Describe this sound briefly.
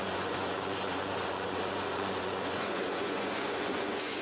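Steady drone of a KC-130J Hercules's turboprop engines and propellers heard from inside the cargo hold in flight: a constant deep hum under a broad roar.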